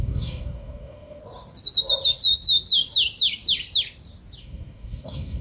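A bird sings a fast run of about a dozen high, down-slurred notes, starting about one and a half seconds in and lasting a little over two seconds, while other birds give scattered short chips. A low rumble sounds near the start.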